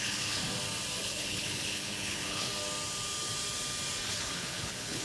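Haas CNC vertical mill running a facing cycle behind its closed doors: a steady whir and hiss with faint steady tones.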